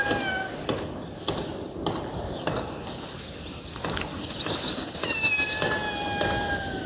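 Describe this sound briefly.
Birds chirping.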